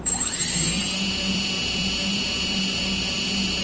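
Four brushless quadcopter motors without propellers spinning up together under a freshly calibrated EMAX 4-in-1 ESC: a whine that rises in pitch for about a second, then holds steady and high, and stops just before the end.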